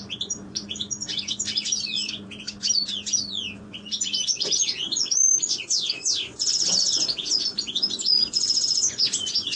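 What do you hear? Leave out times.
A small flock of caged European goldfinches twittering, with quick, overlapping chirps.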